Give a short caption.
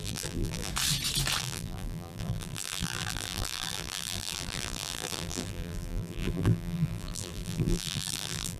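Foil wrappers of Upper Deck Trilogy hockey card packs being torn open and crinkled by hand, in irregular rustling bursts.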